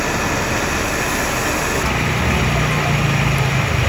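Steady mechanical whirring from a skewer-grill stall's equipment, with a low hum coming in about two seconds in and faint crowd chatter underneath.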